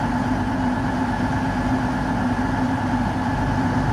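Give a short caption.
Great Western Railway Class 802 bi-mode train's underfloor diesel engines idling with a steady drone.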